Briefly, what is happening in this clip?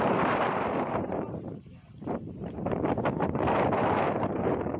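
Gusty wind on the microphone mixed with splashing from a large hooked tuna thrashing at the side of a small fishing boat.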